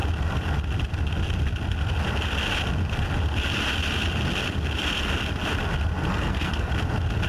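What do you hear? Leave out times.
A small plane's engine drones steadily through the open door.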